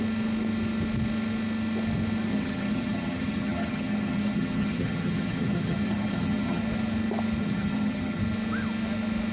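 Steady mechanical hum with a strong low tone and several fixed higher tones, over faint voices. One brief knock about seven seconds in.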